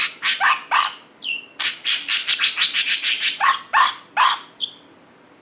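Budgerigar imitating a dog's bark: a rapid run of short, harsh bark-like calls, about four a second at their fastest, with a couple of brief chirps mixed in.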